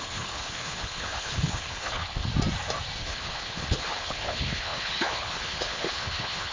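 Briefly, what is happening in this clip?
Jackfruit pieces and mutton liver sizzling in a hot metal kadai while a metal spatula scrapes and stirs them.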